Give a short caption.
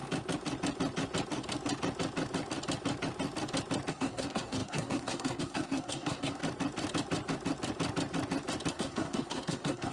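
Brother SE425 embroidery machine stitching out a design.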